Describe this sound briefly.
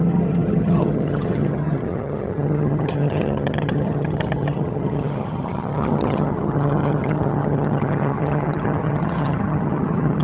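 Canoe being paddled on a river, heard as wind and water noise on a phone's microphone with a few sharp knocks.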